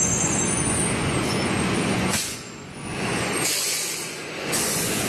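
Steady rushing noise of wind on the phone's microphone mixed with a school bus nearby. Short, high hisses of the kind a bus's air brakes make come in from about two and a half seconds in.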